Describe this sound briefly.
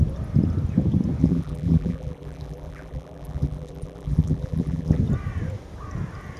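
Pond water pouring from a bucket into a stacked mesh sieve, a steady pour onto standing water.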